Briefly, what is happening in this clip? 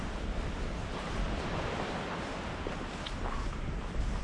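Strong wind buffeting the microphone, a low rumble that swells and fades unevenly.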